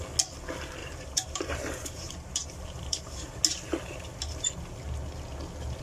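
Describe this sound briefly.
Chicken wings cooking in a thick sauce in a pan, the sauce bubbling and simmering steadily.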